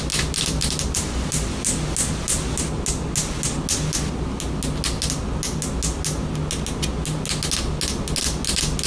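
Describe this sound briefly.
Long fingernails tapping on a speckled countertop.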